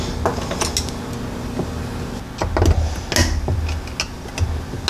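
Irregular clicks, knocks and low thuds of a metal motorcycle triple clamp and ignition lock being handled and shifted about on a workbench.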